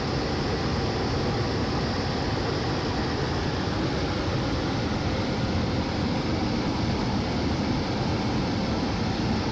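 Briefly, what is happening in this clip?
Steady drone of a propeller aircraft's engine and airflow, heard inside the cockpit in flight.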